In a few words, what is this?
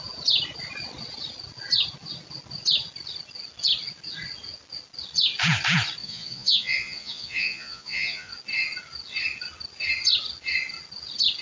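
birds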